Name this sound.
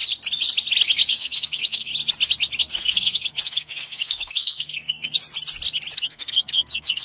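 goldfinch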